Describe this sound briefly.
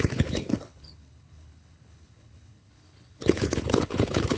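Spotted dove flapping its wings hard against the ground, in two bouts of fast, loud fluttering.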